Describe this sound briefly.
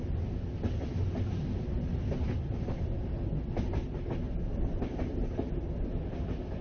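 Mugunghwa passenger train running at speed, heard from inside the carriage: a steady low rumble with irregular clicks of the wheels over the rails.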